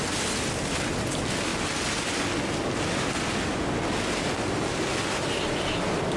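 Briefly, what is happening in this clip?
Cyclone-force wind and horizontal driving rain lashing a sailboat's canvas-and-vinyl cockpit enclosure.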